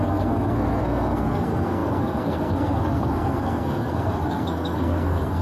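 Steady wind rumbling on a phone's microphone outdoors, with faint short high chirps scattered through.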